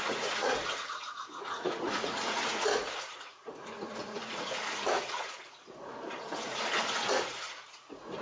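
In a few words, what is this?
washing machine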